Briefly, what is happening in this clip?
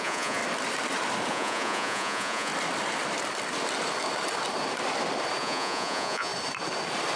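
Sea waves breaking and washing up on the shore.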